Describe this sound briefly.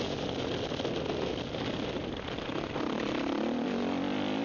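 Dirt bike engine running under way on a gravel trail, its note climbing and dropping again and again as the throttle is worked and gears change. A steady rush of wind and tyre noise runs under it.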